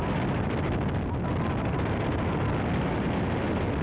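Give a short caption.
Steady, loud engine and road noise of a moving vehicle, a dense rumble strongest in the low end.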